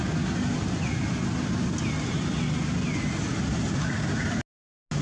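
Steady low motor hum with a run of short falling chirps repeating about every half second; the sound cuts out completely for about half a second a little after four and a half seconds in.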